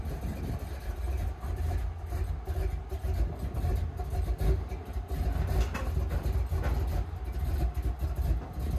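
Pickup truck engine idling steadily, a low, even running note.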